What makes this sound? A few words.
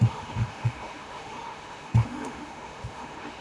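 computer mouse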